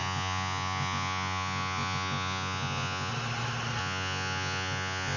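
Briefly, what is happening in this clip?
Gleaner combine harvester running in a wheat field with a steady low engine hum, its machine noise swelling and falling away as it drives past.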